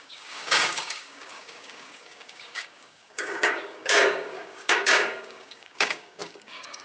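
Sharp metallic clanks and scrapes of a steel gate's sliding barrel bolt being worked by hand, with the gate rattling. There are several separate knocks, the loudest a little after four seconds in.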